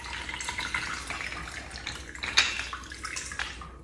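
A shaken cocktail being strained from a metal cocktail shaker into a glass of ice: a thin, steady stream of liquid pouring, with a few light clicks, tailing off near the end.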